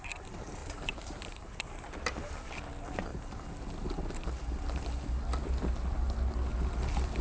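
Magic Mobility Frontier V4 power chair's twin 800-watt motors whining as it drives over grass and roots. Scattered clicks and crackles from under the tyres come through, with a low wind rumble on the microphone that gets louder from about halfway.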